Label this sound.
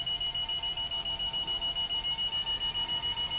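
electric unicycle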